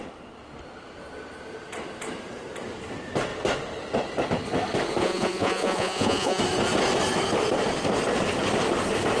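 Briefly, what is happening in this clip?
Electric train going by with its VVVF inverter whine rising in pitch as it picks up speed, and its wheels clattering over rail joints.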